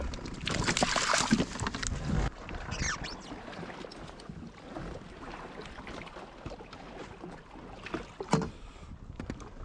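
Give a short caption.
Seawater running into the footwells of a jet ski as it quietly floods through a slightly open back-left hatch, with clicks and knocks of fishing gear being handled throughout.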